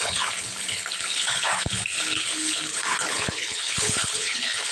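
Chunks of pointed gourd, potato and squash sizzling in hot oil in a kadai while a metal spatula stirs and scrapes them. A steady frying hiss runs under scattered clinks and knocks of the spatula against the pan.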